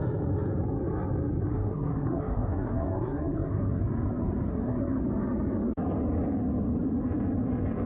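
Fighter jet engine noise from aircraft flying past, loud and continuous. About five and a half seconds in there is a sudden brief dropout at an edit, and after it a steadier low hum stands out in the jet noise.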